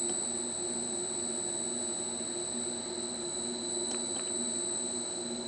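Two-horsepower three-phase lathe motor running slowly on a Huanyang variable frequency drive at 20 Hz, a low hum that pulses gently under a steady high-pitched whine from the drive's switching. A few faint clicks sound over it.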